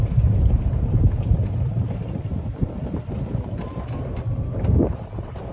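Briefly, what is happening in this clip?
A golf cart driving along a paved path: a steady low rumble with wind buffeting the microphone, and scattered knocks and rattles as it rolls over the paving.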